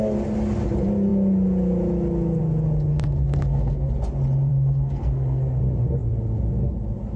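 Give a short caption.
BMW E46 330ci's 3.0-litre straight-six with the rear silencer removed, heard from inside the cabin on the move. The engine note climbs and falls as the car accelerates and eases off.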